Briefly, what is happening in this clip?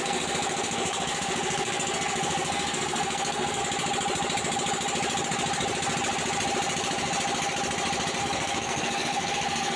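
Small wooden fishing boat's engine running steadily underway, an even mechanical drone with no change in speed.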